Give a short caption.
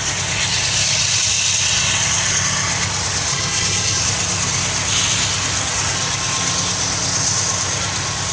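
GE C40-9W (Dash 9) diesel locomotive's 16-cylinder engine working hard and barking, growing steadily louder as it approaches. It is under heavy load, towing 27 loaded cars and a dead locomotive and slug up a 1.85% grade.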